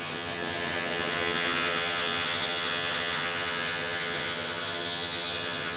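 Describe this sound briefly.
Propeller copy lathe's spinning cutter wheel cutting into a laminated wood propeller blank.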